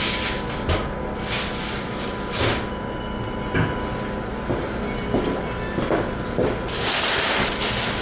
Madison Ave, Bldg V - HouseGrocs